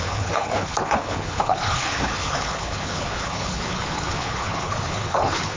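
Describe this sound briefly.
Perforated steel spoon scraping and clinking against a steel kadhai while stirring gatte in masala frying in oil, over a steady sizzle.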